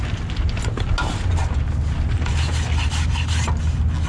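A sticker being rubbed and smoothed down by hand: irregular scraping and rubbing with a few sharp clicks, the clearest about a second in and near the end, over a steady low hum.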